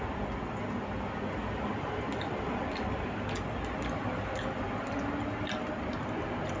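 Eating sounds: a spoon scooping sticky macapuno from a jar, with soft, wet chewing and scattered small clicks of the spoon against the jar.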